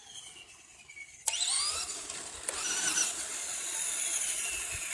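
Traxxas Slash RC truck's electric motor whining as it launches far off: a sudden, sharply rising whine about one and a half seconds in, then a long whine that slowly falls in pitch as it runs toward the camera.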